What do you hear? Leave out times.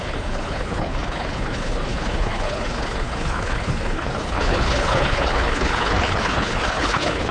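Street noise dominated by a steady low engine rumble from a box truck at the curb.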